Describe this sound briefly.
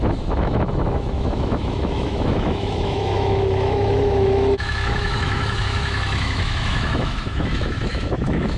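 Skid-steer loader's engine running as the machine drives out, a steady hum with a whine that shifts in pitch.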